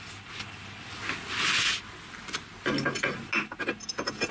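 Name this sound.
metal scraping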